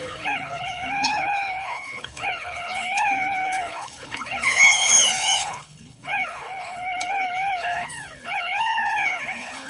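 Newborn puppies crying in almost unbroken high-pitched squeals that waver up and down. About halfway through comes one louder, shriller wavering cry.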